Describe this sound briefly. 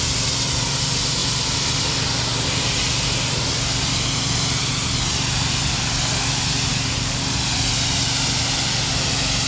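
Pressure washer running: a steady motor hum.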